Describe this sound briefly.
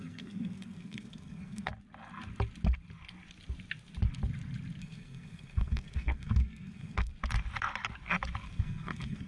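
Muffled underwater noise picked up by a dive camera in its housing: a steady low rumble with a faint hiss above it.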